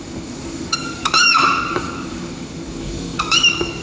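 Felt-tip whiteboard marker squeaking against the board in two short strokes, about a second in and again near the end, in an otherwise quiet room.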